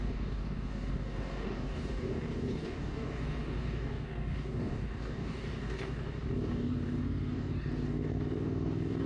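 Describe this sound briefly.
Yamaha Ténéré 700's parallel-twin engine running steadily at road speed.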